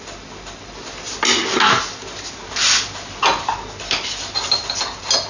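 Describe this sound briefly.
Light kitchen handling: scattered taps, clicks and rustles as a glass mustard jar and utensils are picked up and handled on a worktop.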